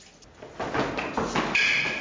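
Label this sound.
tap, door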